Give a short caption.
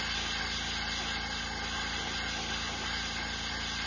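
Iwata Eclipse airbrush spraying opaque blue paint through a mesh stencil.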